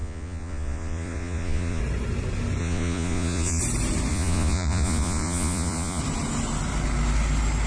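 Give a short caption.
Diesel city buses running at low speed and idling, a steady low engine rumble.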